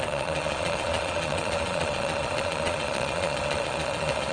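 Ham radio station keyed on transmit while the SGC-231 automatic antenna tuner searches for a match on 6 m: a steady hum with fast ticking that stops near the end.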